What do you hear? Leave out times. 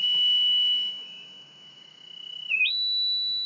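A high, pure whistling tone held for long stretches.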